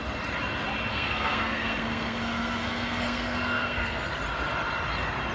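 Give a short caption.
Airbus A319 jet engines running at taxi power as the airliner rolls along the runway: a steady high whine over a low rumble.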